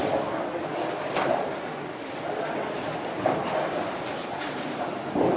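Bowling alley din: a steady rolling rumble from balls on the lanes, sharp clatters of pins and balls every couple of seconds, and people talking.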